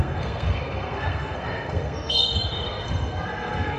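A referee's whistle blows once, a high steady tone about half a second long, about two and a half seconds in, signalling the serve. Around it, dull thumps of a volleyball bounced on the hardwood gym floor and the chatter of the crowd echo in the hall.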